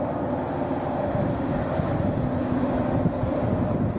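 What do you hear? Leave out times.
Class 91 electric locomotive hauling Mark 4 coaches, running slowly into the platform and growing louder as it draws alongside.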